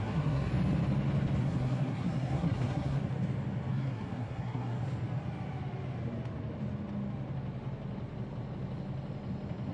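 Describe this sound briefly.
Caterpillar C13 diesel engine of a NABI 40-foot transit bus, heard from on board.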